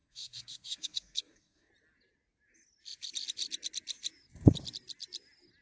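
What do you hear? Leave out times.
Nestling songbirds begging.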